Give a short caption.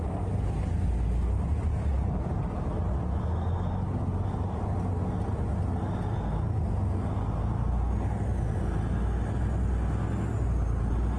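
Canal express boat's diesel engine running steadily under way: a loud, unbroken low drone.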